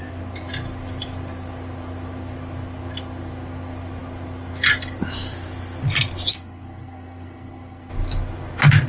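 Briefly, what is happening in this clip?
Scattered clicks and taps of plastic model parts and hobby tools handled on a cutting mat, over a faint steady hum.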